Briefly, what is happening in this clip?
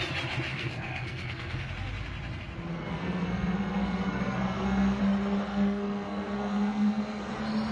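Diesel engines of pulling trucks and tractors running hard under load.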